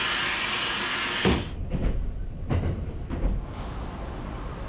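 Loud hiss of compressed air at the coupled ends of two 287-series train units being uncoupled, cutting off suddenly about one and a half seconds in, followed by several low clunks. Near the end a quieter steady outdoor noise takes over.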